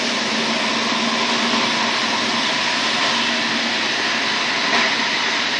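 Steady rush of wind and wheel-on-rail noise from a train running at high speed, heard through the rear window of a coach with a VR Sr2 electric locomotive coupled right behind it. A faint hum comes and goes underneath, and a single short knock comes about four and a half seconds in.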